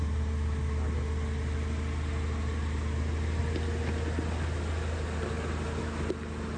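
A motor vehicle engine idling steadily: a constant low drone with a steady hum above it, dropping a little in level near the end.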